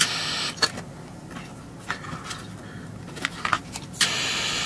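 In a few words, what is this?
lighter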